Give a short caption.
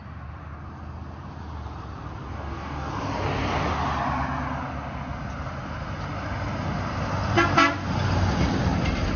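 Semi truck with a grain hopper trailer driving past, its diesel engine noise swelling as it nears.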